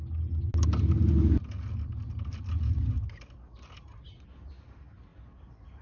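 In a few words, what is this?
hand tools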